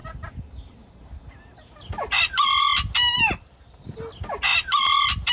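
A rooster crows twice, each crow lasting about a second and a half. There are a few short clucks just before.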